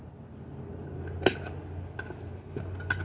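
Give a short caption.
Irregular sharp metallic clicks and clinks as a flathead screwdriver is picked up and worked as a lever between a rubber tire bead and the mower's metal wheel rim to pry the tire off. A low steady hum runs underneath.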